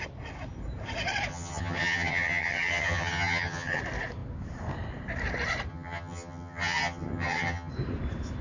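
ECX Barrage Gen 2 RC crawler's electric motor and gearing whining in short stretches as it crawls over logs, the pitch rising and falling with the throttle, with scattered clicks and knocks of the tyres and chassis on the wood.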